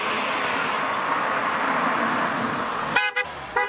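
Black Volvo sedan driving up, a steady rush of road noise, then its car horn honking twice in short toots near the end.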